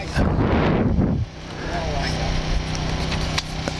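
Racing outboard motor on an OSY 400 hydroplane running during warm-up: a louder, rough burst in the first second and a half, then a steady low, buzzing running note.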